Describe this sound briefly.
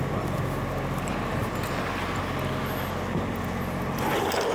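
Steady low background hum and rumble.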